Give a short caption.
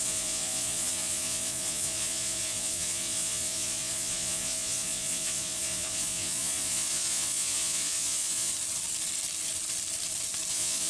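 Chopped bell peppers, onion and tomato sizzling as they are stir-fried in a pot.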